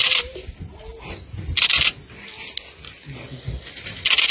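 Camera shutters firing in rapid burst mode, three short bursts of fast clicks about two seconds apart.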